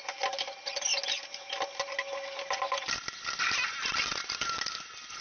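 Immersion heater rod's threaded head being screwed by hand into a PVC pipe fitting, fitted with a rubber washer: many light clicks and ticks from plastic and metal, with a thin squeak at times.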